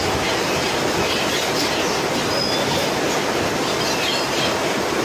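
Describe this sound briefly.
Outdoor woodland ambience: a steady hiss with many short, high bird chirps scattered throughout.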